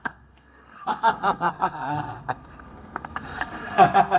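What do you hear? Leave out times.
A person laughing.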